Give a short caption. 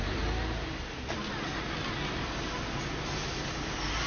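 Cummins LT10-245 diesel engine of a 1993 Leyland Olympian double-decker bus running as the bus drives, heard from inside the passenger saloon.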